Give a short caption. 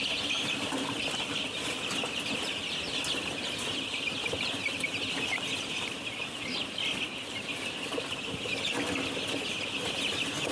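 Dense, continuous peeping of a large flock of caged young laying-hen pullets, many high calls overlapping, over a steady low hum.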